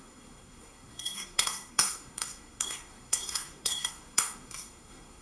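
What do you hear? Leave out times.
Metal spoon clinking and scraping against a ceramic bowl while chocolate cream is scooped out.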